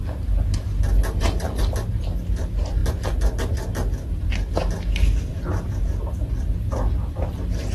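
Light scratching, rustling and small irregular clicks as newborn Netherland Dwarf rabbit kits are handled and scrabble about, over a low steady hum.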